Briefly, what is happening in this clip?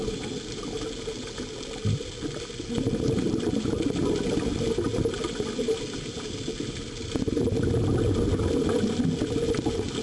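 Muffled underwater rumble and bubbling from scuba divers' breathing, picked up through a camera underwater.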